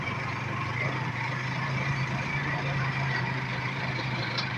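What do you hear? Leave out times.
Small motorcycle engine running steadily while under way, heard from the rider's seat: a constant low hum under even wind and road noise.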